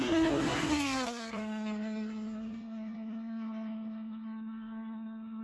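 Race car passing at speed on a gravel road, its engine held at high revs: the pitch drops sharply about half a second in as it goes by, then a steady lower engine note as it pulls away.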